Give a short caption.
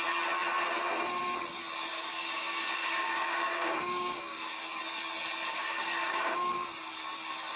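Wood lathe running while a carbide-tipped scraper hollows the face of an oak platter: a steady motor hum under the continuous hiss of the cutting.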